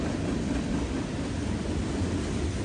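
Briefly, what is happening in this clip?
Freight train of tank cars and covered hopper cars rolling past.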